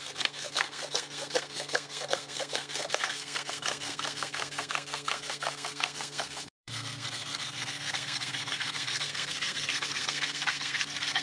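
Sandpaper on a sanding block being rubbed back and forth across the flat gasket face of an aluminium cylinder head: a rapid, even rasping at several strokes a second. It is the deck being sanded clean of old gasket residue before a new head gasket goes on. There is a brief break about six and a half seconds in, after which the rasp runs on more continuously.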